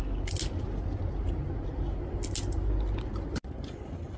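Dry twigs handled for a small fire, with two sharp snaps about two seconds apart over a steady low rumble.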